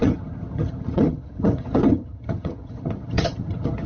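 Aluminium hard-shell suitcase being shut and handled: a series of knocks and thumps, the loudest about a half and one and a half seconds in, then a sharper click about three seconds in.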